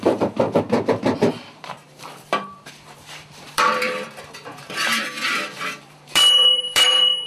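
Hand-worked pot bellows pumped fast at a charcoal forge fire, about six strokes a second, stopping about one and a half seconds in. Near the end, four ringing hammer blows on hot iron over a stone anvil, a little over half a second apart.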